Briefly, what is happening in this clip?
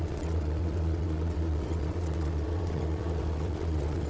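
A vehicle engine's steady low drone, unchanging in pitch.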